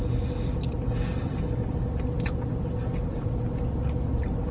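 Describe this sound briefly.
Steady low hum of a car cabin with its engine idling, with scattered small clicks, crunches and rustles from chewing fried food and handling a food tray.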